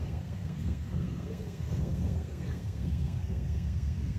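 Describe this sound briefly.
Production sedan race cars' engines rumbling low and steady in a slow parade, with indistinct voices over the top.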